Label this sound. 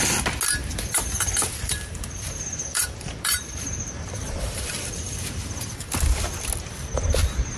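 cleaver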